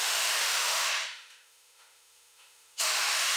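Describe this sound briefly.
A metal-cutting power tool cutting through the steel core support of a wrecked Mustang GT in repeated bursts with a loud hiss.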